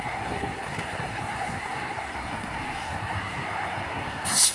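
Union Pacific freight train rolling past: a steady rumble of wheels on rail. About four and a half seconds in there is a short loud hiss.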